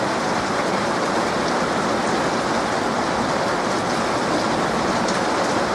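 Heavy rain falling in a steady, even hiss, with scattered close drops ticking faintly.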